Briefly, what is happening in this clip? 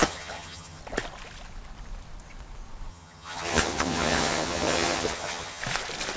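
Water splashing and sloshing as an alligator thrashes in shallow muddy water with a python in its jaws.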